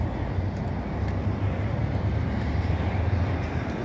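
City transit bus driving past close by, a steady low engine rumble mixed with street traffic.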